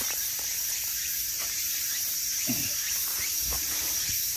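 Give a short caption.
Footsteps walking on a hiking trail, with a steady high-pitched insect drone behind them.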